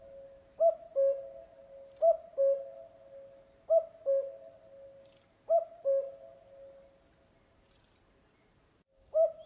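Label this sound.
cuckoo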